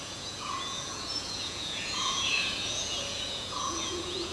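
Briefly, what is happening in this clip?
Birdsong in woodland: several small birds twittering in quick high chirps and short glides, over two steady high insect tones.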